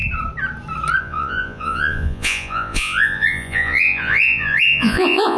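Pet cockatiel whistling a string of short rising notes, about ten in five seconds, the tune it has been taught. Two sharp clicks come midway.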